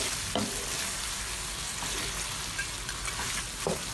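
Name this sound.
frying food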